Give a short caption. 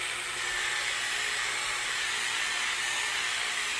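Handheld electric car polisher running steadily with a faint high whine, its foam pad buffing rubbing compound into a pickup's painted body panel.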